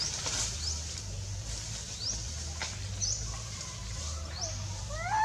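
A young monkey crying: a quick run of short arching cries, each rising then falling in pitch, starts about five seconds in and is the loudest sound. Short, rising high-pitched chirps repeat every second or so in the background.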